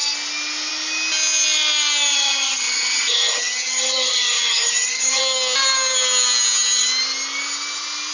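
Dremel rotary tool with a cutting disc running at high speed and cutting into a plastic carburetor isolator block. Its steady high whine sags in pitch and recovers several times as the disc is pressed into the plastic and eased off, over a rasping hiss of the cut.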